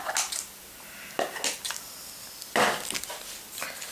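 Scissors snipping shreds of melt-and-pour soap 'grass', a few short sharp snips, with a louder clatter about three seconds in.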